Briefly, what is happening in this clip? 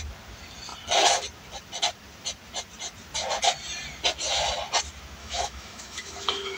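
Pencil drawing on paper: faint, short, irregular scratching strokes as a sketch is drawn.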